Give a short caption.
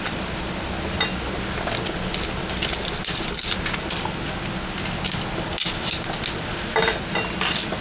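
Garlic cloves being peeled and trimmed with a small knife.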